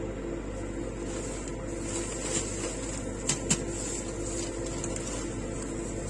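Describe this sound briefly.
Metal spatulas clinking and scraping on the steel cold plate of a rolled ice cream machine.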